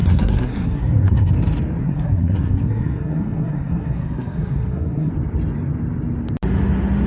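Steady low road and engine rumble heard from inside a moving vehicle on a highway. About six and a half seconds in, it cuts out abruptly for an instant and then resumes.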